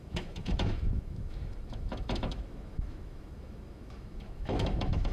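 Several short groups of knocks and clicks: a few near the start, more about two seconds in, one sharp knock at three seconds, and the loudest group near the end.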